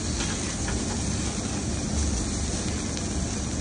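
Steaks searing over an open-flame grill: a steady roar of fire with an even, high sizzling hiss, unbroken.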